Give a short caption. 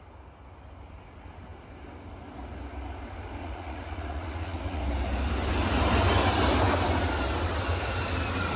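Amtrak Superliner passenger train passing through at speed.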